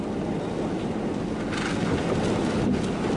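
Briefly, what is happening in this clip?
Steady wind rushing over the microphone in rain-wrapped storm wind.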